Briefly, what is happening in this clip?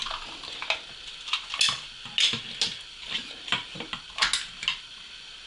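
Hard plastic clicks, snaps and knocks of a submersible aquarium powerhead being taken apart by hand, its pieces put down on a worktop, coming irregularly with short scrapes between.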